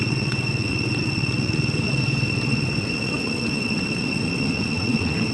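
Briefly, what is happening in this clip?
Steady outdoor ambience: a continuous high-pitched insect drone over a low rumble.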